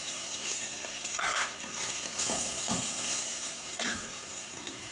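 Okra, potato and tomato sizzling in a steel pan with a steady hiss while a wooden spatula stirs them. The spatula scrapes the pan a few times, sharpest about one and a half seconds in and again at four seconds.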